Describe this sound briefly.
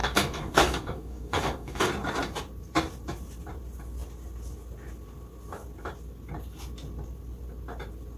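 Wooden spoon stirring a thick chocolate, oat and peanut mixture in a saucepan, knocking and scraping against the pot at irregular moments.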